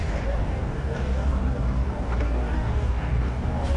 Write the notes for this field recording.
night ambience at landwehrkanal, berlin, wind.